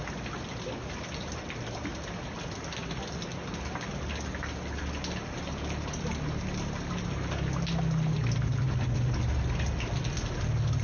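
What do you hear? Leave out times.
Steady rain falling on a garden pond, rocks and leaves, with many separate drop ticks and a constant splashing of water at one spot in the pond.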